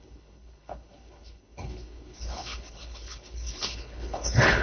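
Gloved hands mixing blanched bangpung greens with gochujang seasoning in a stainless steel bowl: faint rubbing and squishing with a few soft ticks. A short rush of noise comes near the end.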